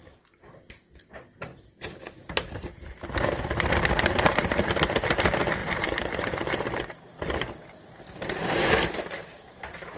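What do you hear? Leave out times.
Cat food being handled.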